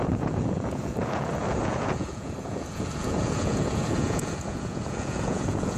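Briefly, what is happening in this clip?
Buhler Versatile 2180 Genesis tractor's diesel engine running, mixed with wind buffeting the microphone in uneven gusts.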